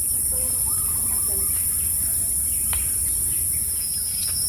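Forest ambience: a steady, high-pitched insect drone, with a few faint bird chirps in the first couple of seconds.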